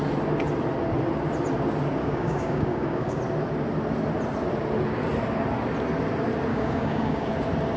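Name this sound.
rumble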